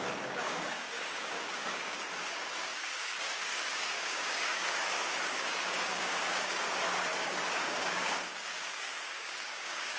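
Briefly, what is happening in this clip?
Water rushing and splashing in the churned wake of a moving motorboat, a loud steady hiss of spray and waves, with a faint low engine hum underneath in places.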